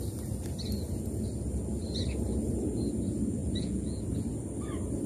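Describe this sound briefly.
Outdoor wetland ambience: scattered short bird chirps over a steady low background noise, with a faint steady high hiss.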